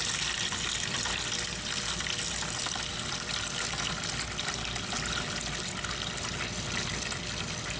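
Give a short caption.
Evapo-Rust rust remover pouring in a steady stream into a stainless steel pan of rusty bolts and pins, splashing as the pan fills.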